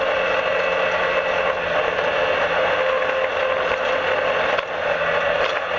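Dirt-track race car's engine running hard at racing speed, heard from inside the cockpit: loud and steady, with a constant high drone over a dense mechanical clatter. The sound dips briefly about four and a half seconds in.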